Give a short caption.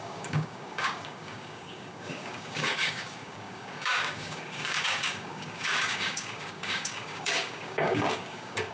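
A kitchen knife cutting fruit on a wooden cutting board, with irregular knocks and clinks of the blade and kitchen utensils.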